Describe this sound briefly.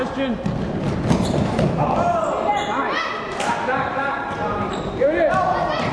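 A basketball game on a hardwood gym floor: the ball bouncing as it is dribbled, over indistinct voices of players and onlookers calling out, echoing in the large hall.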